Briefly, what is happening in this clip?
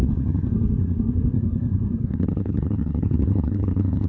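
Triumph Scrambler 1200 XC's 1200 cc parallel-twin engine running at low revs at slow riding speed.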